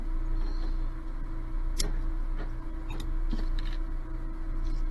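A few light, sharp clicks from small metal tools handled at a jewellery soldering bench, the loudest about two seconds in and the rest spread over the next two seconds, over a steady low electrical hum.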